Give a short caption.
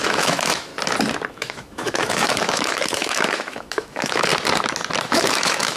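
Plastic and foil ration packaging crinkling as it is handled, on and off with a few short pauses.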